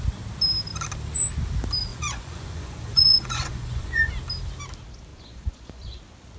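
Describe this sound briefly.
Birds calling outdoors with short, steeply falling chirps and brief high notes over a low rumble.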